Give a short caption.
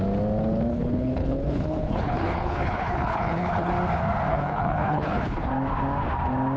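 A Nissan 240SX's swapped-in VQ V6 engine, heard from inside the cabin, revving up and down under hard throttle while drifting.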